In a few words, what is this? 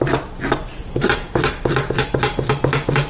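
knife scraping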